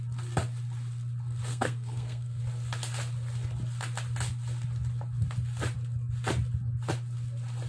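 Plastic packaging crinkling and rustling as a sealed package is worked open by hand, with many irregular crackles and clicks over a steady low hum.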